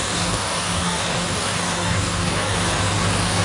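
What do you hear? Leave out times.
Heavy truck's diesel engine running slowly and steadily, a low even hum.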